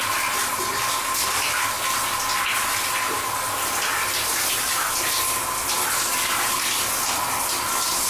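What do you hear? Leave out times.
Shower running: a steady spray of water, with many small splashes and spatters breaking through and a faint steady tone under it.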